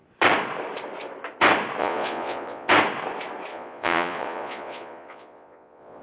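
Shotgun fired four times, a shot roughly every second and a quarter, each loud blast trailing off in echoes.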